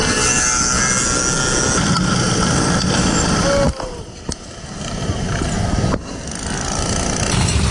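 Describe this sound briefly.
Mini bike engines running during a ride, in several cut-together clips.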